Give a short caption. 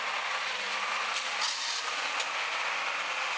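GAZ-66 off-road truck on wide low-pressure arch tyres, its engine working under load as it drives through mud, the pitch rising and falling with the throttle.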